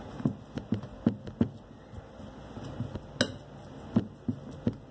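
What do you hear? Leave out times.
Boiled potatoes being mashed on a ceramic plate.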